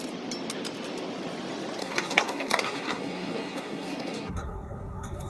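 Hot coals clinking and scraping as they are shovelled with a metal shovel onto the lid of a cast-iron Dutch oven, with a sharp cluster of clinks about two seconds in. A low rumble sets in near the end.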